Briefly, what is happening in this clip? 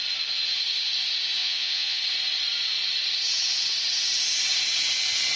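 Boeing 757's jet engines running at taxi power: a steady high whine over a loud, even hiss.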